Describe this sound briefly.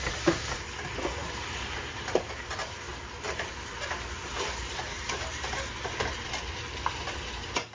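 Ground beef sizzling in a hot stainless-steel pan as it browns with onions and peppers, while a wooden spoon stirs and scrapes it, knocking against the pan many times.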